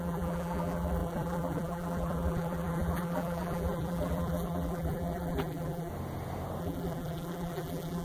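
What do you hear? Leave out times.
Car engine running with a steady low hum.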